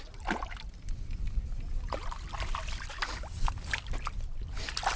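Small splashes and sloshing at the water's edge as a hooked black crappie is pulled from the reservoir, over a steady low rumble.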